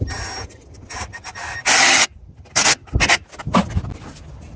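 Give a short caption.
Cordless drill-driver with a nut setter running in short bursts to tighten worm-drive hose clamps on the pump's barb fitting.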